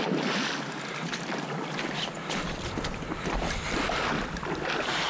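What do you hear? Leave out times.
Water splashing and sloshing in irregular bursts as a hooked salmon or steelhead thrashes near the surface of shallow creek water.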